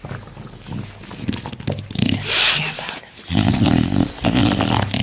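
English bulldog making low grunting, growling noises in play, loudest in the second half.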